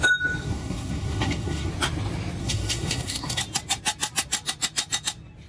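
Light hammer strikes on a steel muffler end cap: a fast, even run of ringing metal taps, about six a second, in the last two seconds, which stops abruptly. Before it come a few scattered metal clinks over low background noise.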